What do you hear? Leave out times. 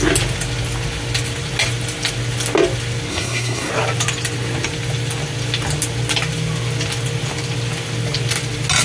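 Green salsa with chicken patties bubbling in a pan over a steady low hum.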